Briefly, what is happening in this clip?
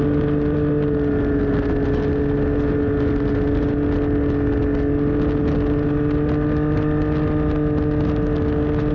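Can-Am three-wheeled motorcycle engine running at highway cruising speed.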